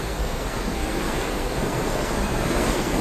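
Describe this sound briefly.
Steady rushing of seawater churning along the hull of a moving cruise ship, with a low rumble underneath.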